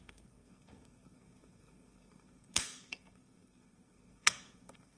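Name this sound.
popcorn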